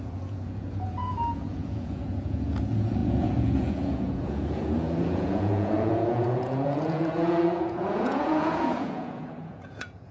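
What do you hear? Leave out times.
A motor vehicle's engine passing by: a low rumble that swells, rises in pitch as it accelerates.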